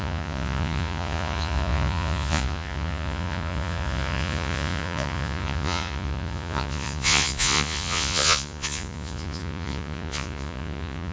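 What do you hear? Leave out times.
Steady low rumble of street traffic and engines.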